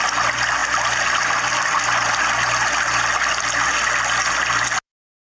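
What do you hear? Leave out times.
Swollen, muddy river floodwater rushing over and around a row of concrete stepping blocks.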